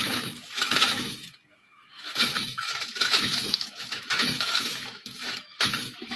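Coins clinking and jingling against each other as handfuls are raked out of an opened coin bank onto a pile, with a brief pause about one and a half seconds in.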